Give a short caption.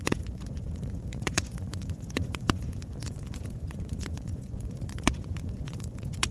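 Fireplace fire crackling: irregular sharp pops and snaps, a dozen or so, spaced unevenly over a steady low rumble of the flames.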